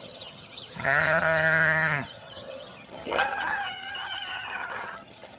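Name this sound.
cattle, sheep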